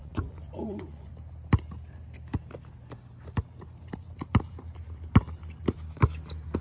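Basketball bouncing on a concrete court while dribbled, sharp bounces roughly once a second with smaller knocks between.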